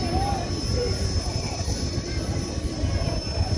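Wind rumbling on the microphone, with distant voices of people calling and talking.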